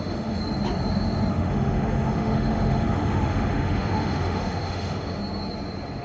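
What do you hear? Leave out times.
SSR P-class diesel-electric locomotives and maintenance wagons rolling slowly past on the rails, engines running with a steady low hum.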